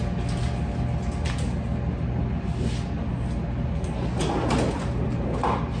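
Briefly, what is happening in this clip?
Rummaging in an open refrigerator: bottles and jars knocked against the door shelves.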